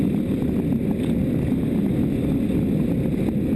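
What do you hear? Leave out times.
Motorbike ridden along a bumpy dirt track: a loud, steady low rumble of engine and wind on the microphone.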